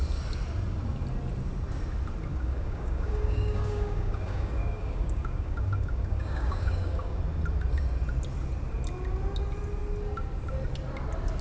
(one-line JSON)
{"title": "Saint-Josse-ten-Noode, Belgium - A dripping tap", "date": "2013-06-19 15:00:00", "description": "At the end of the big glasshouse, just above one of the nice indoors pools, there is a dripping tap. So nice to listen to a tiny sound in this place full of massive sounds. Recorded just with EDIROL R-09.", "latitude": "50.86", "longitude": "4.37", "altitude": "49", "timezone": "Europe/Brussels"}